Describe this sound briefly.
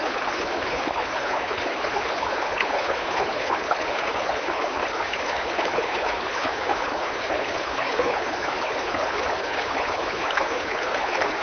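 Small brook babbling over rocks and a low cascade: a steady rush of water with a few brief splashes standing out.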